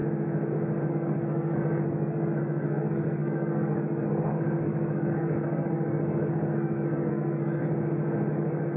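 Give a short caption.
Steady cabin drone of an Airbus A320 on the ground with its engines at idle, heard from inside the cabin: an even rumble with a few held humming tones in it.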